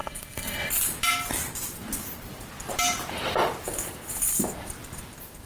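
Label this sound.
bicycle spokes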